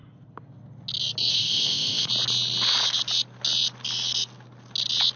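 Cicada giving a loud, high-pitched buzz of about two seconds, then three short buzzes that start and stop abruptly: the distress call of a cicada being handled, here mouthed by a puppy.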